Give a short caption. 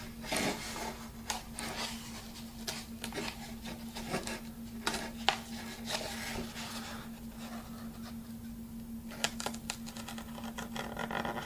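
Scattered rustles, taps and light knocks of hands working fabric covering and a foam sheet on a workbench over a balsa wing panel.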